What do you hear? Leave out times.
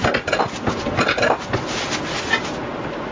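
A tortilla press being worked.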